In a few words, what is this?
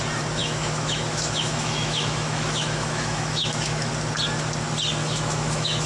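dog tag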